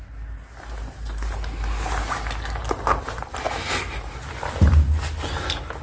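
Scuffing and handling noise from someone moving at the foot of an iron ladder in a small concrete shaft, with scattered light knocks and one heavier thump about four and a half seconds in, over a low rumble.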